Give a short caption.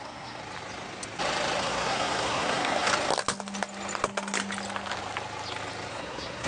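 A car idling while its tyre rolls over and crushes plastic toys and cardboard toy bricks.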